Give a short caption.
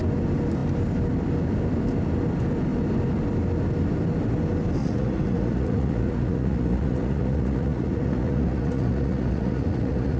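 Steady roar of an Airbus A319's engines and rushing air, heard inside the cabin during the descent to land, with a steady droning tone running through it.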